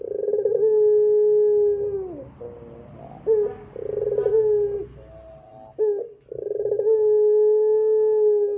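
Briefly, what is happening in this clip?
Barbary dove (puter) cooing: a short note.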